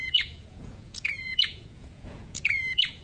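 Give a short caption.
Red-headed prenjak calling in its fighting mood.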